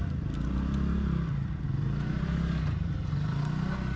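Motorcycle engine running as the bike rides off, its note rising and falling with the throttle.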